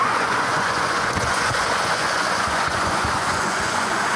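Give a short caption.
A small waterfall pouring straight down onto a person and the recording device close to the microphone: a loud, steady rush of falling and splashing water.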